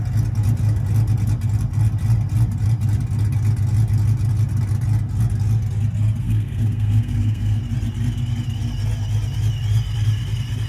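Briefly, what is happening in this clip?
A Ram pickup's 5.7 Hemi V8, fitted with a new camshaft, idling steadily, heard mostly through its exhaust.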